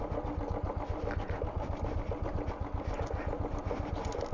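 Royal Enfield 350's single-cylinder engine running at low revs, a steady, rapid, even beat of exhaust pulses, as the motorcycle starts down a steep, rough dirt track. Scattered light clicks sound over it.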